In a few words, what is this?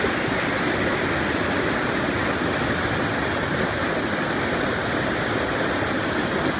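river rapids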